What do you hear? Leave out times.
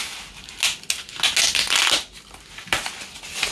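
Embossed paper mailer being torn open and handled: irregular tearing, crinkling and rustling of paper.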